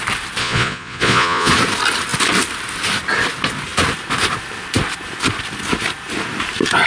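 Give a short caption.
Handling of sawn wet firewood logs: a few sharp wooden knocks.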